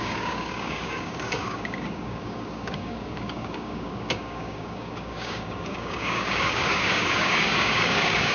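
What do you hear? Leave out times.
HO scale model trains running on sectional track, a steady whirr of small motors and rolling wheels with a couple of sharp clicks.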